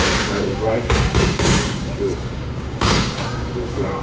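Punches in boxing gloves smacking into focus mitts: a single sharp smack, then a quick three-punch combination about a second in, and one more smack about three seconds in.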